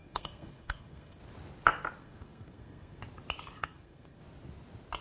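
Light clicks and clinks of a spoon and small pieces of potato and carrot against a glass mixing bowl, about a dozen scattered taps. One near the start rings briefly, and the loudest comes about one and a half seconds in.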